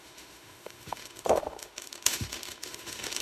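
Plastic zip-top bag crinkling as it is handled, with a few sharp crackles from about halfway through.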